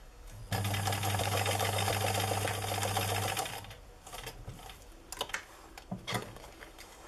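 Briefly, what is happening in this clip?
Electric sewing machine stitching a seam through fabric: a short run, a brief pause.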